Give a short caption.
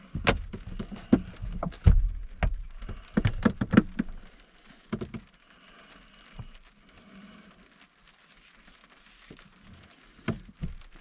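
Irregular knocks, thunks and rustling of gear and food packages being rummaged through and set down in the small enclosed space under a pickup's camper shell.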